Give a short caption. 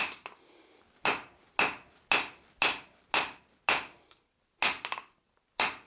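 Hand hammer striking a red-hot 1075 steel bar on an anvil.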